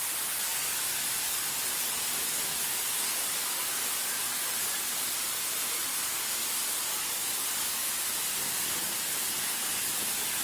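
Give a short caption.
Large fountain's water jets spraying into the pool: a steady rushing hiss.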